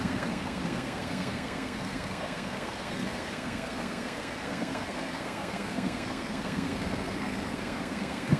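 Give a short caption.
Small forest brook flowing steadily under a footbridge.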